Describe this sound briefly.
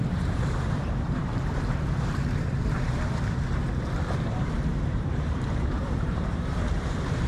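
Wind buffeting the camera's microphone: a steady low rumble with open-air ambience beside the water.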